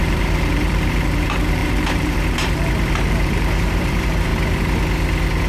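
Engine of a small trailer-mounted borehole drilling rig running steadily. A little over a second in, four sharp knocks come about half a second apart.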